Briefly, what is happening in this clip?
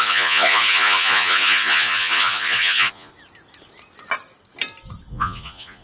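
Cheburek deep-frying in hot oil in a cast-iron cauldron, with oil ladled over the pastry: scattered crackles and sharp pops.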